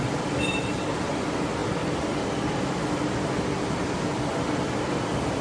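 Steady machine-shop background noise: an even hiss with a low, constant machine hum.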